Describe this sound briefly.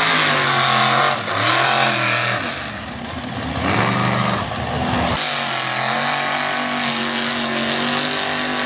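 Mud bog truck's engine running at high revs as it churns through a mud pit, the revs dropping and climbing again several times as the tyres bog down and spin back up.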